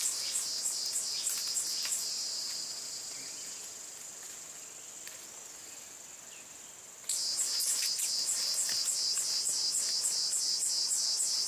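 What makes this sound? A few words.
cicada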